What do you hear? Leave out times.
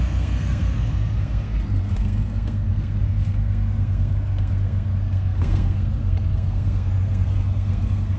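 Double-decker bus engine running with a steady low drone, heard from inside on the upper deck as the bus moves slowly. Two brief knocks come through along the way.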